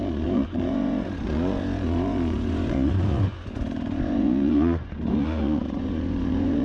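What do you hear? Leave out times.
Two-stroke enduro dirt bike engine running and revving up and down under the throttle.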